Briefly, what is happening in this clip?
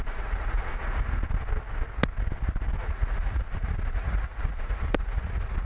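Corvette V8 running through its stock NPP exhaust while driving: a steady low rumble with wind noise on the microphone.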